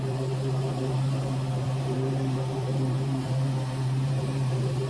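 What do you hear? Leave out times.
Exmark 48-inch Turf Tracer walk-behind mower running while mowing grass: a loud, steady engine drone with a strong low hum that holds even throughout.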